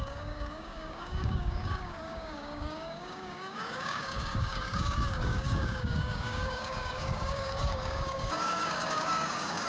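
Electric motor and two-speed gearbox of an RC4WD Trail Finder 2 scale crawler whining as it scrabbles up wet rock, the pitch wavering with the throttle and rising in the second half. Gusts of wind rumble on the microphone underneath.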